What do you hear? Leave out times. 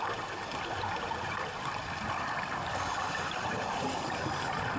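Underwater sound picked up by a GoPro in its housing on the sea bed: a steady crackling hiss.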